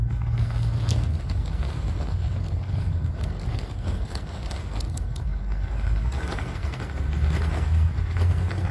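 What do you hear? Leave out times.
A plastic potting-soil bag crinkling and rustling as soil is poured and shaken out of it.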